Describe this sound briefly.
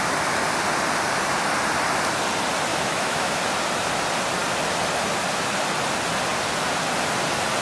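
River water rushing steadily over a low weir and through shallow rocky riffles, an even, unbroken rush of white noise.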